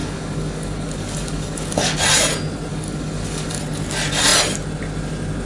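Kitchen knife slicing through a cooked pig's ear against a wooden cutting board: two cutting strokes, about two seconds in and again about four and a half seconds in.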